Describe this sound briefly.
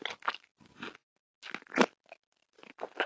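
Close-miked ASMR crunching and chewing of a red-and-white striped candy cane.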